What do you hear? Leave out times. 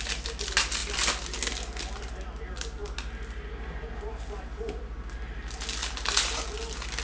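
Sports card packs and their box being handled and opened by hand.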